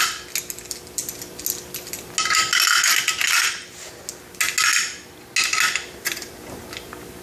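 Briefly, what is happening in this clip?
Hand-cranked RPD belt loader being fed: 7.62×39 mm cartridges clatter into its steel hopper and are cranked through the sprockets into a steel belt.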